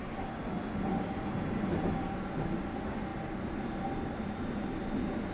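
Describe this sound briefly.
London Underground S7 stock train (Bombardier Movia) running between stations, heard from inside the car: a steady rumble of wheels on track, with a faint steady whine and a few light ticks.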